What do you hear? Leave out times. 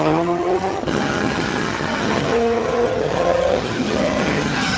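Race car engines at high revs, one car after another, the pitch climbing and dropping with gear changes and throttle lifts.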